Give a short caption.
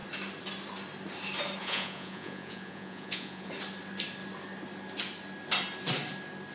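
Scattered clinks and knocks of cutlery and plates while a dish is plated.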